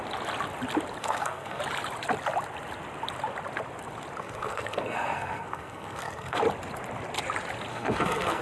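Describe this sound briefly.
Choppy sea water sloshing and lapping against the hull of a small outrigger canoe.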